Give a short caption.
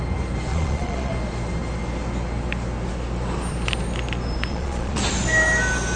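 Keikyu New 1000 series electric train running, heard from inside the passenger car: steady rumble of wheels on rail with the sound of its Toyo IGBT-VVVF inverter traction equipment.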